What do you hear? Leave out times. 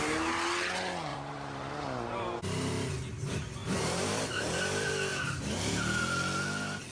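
Sports-car engines revving hard one after another as the cars pull away, the pitch climbing and dropping again and again.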